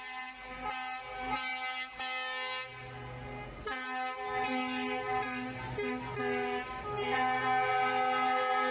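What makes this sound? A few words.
air horn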